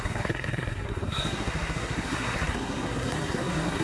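Yamaha NMAX 155 scooter's single-cylinder engine running, with a fast, even pulse and a steady hiss over it.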